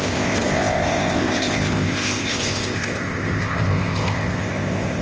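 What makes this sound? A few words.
vehicle engine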